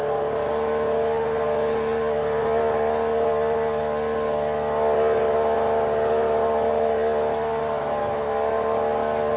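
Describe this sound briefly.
Chainsaw engine running steadily at constant speed.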